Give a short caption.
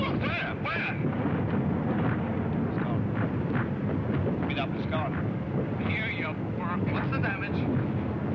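Steady drone of bomber aircraft engines under repeated anti-aircraft flak bursts, with men's voices breaking in through the din.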